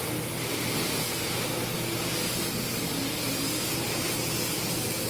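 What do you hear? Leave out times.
Gravity-feed spray gun hissing steadily with compressed air as it sprays silver paint.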